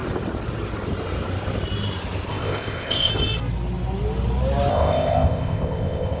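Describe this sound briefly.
Sports car engine revving in city traffic.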